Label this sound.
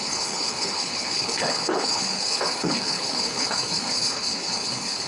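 canary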